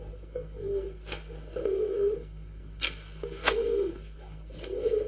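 Pigeons cooing, about five low calls of roughly half a second each, with a few sharp clicks between them.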